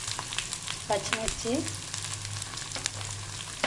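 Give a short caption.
Chopped onions, curry leaves and green chillies frying in hot oil with cumin and mustard seeds: a steady sizzle.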